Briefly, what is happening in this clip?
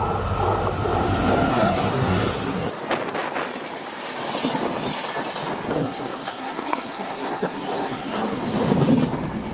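WDP4 diesel locomotive's 16-cylinder two-stroke engine running hard as it climbs a gradient and passes close.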